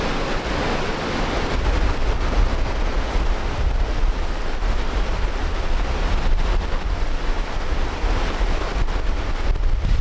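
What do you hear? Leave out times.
Nolichucky River in flood after hurricane rains.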